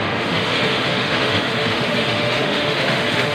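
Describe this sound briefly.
Fish sizzling as they fry in oil in a wok over a gas flame.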